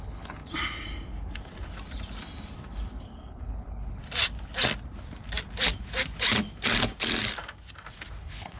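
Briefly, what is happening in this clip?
Sharp knocks and clicks from fitting a rainwater downpipe, in two clusters.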